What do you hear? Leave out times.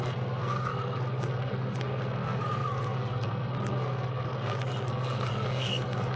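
Fire engine on the move, heard inside the cab as a loud, steady low drone. Over it a siren wails faintly, its pitch slowly rising and falling, with scattered rattling clicks.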